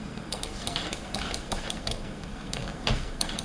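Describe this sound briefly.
Irregular clicking of a computer keyboard and mouse, many small clicks coming in quick runs, over a low steady hum.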